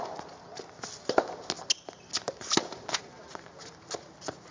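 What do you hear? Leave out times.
Soft tennis rally: sharp, irregular pops of rackets striking the soft rubber ball and the ball bouncing on the hard court, with the players' footsteps scuffing between hits.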